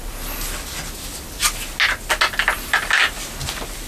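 Handling noise from plastic and metal office chair parts being fitted together: a few light clicks and knocks, the loudest about two seconds in and again about three seconds in.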